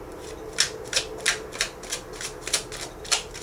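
Tarot cards being shuffled by hand: a run of quick, even brushing strokes, about three a second, starting about half a second in.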